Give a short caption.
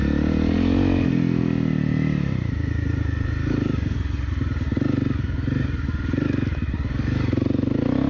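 Honda CRF250 Rally's single-cylinder four-stroke engine, fitted with an FMF Powercore 4 exhaust, running under load on a dirt trail, its pitch rising and falling as the throttle is opened and eased.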